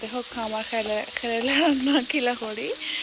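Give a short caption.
Sliced bitter gourd sizzling as it is stir-fried in hot oil in a pan, a steady frying hiss throughout.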